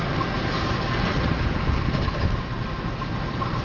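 Diesel engine of a CC 201 locomotive (a GE U18C) idling steadily.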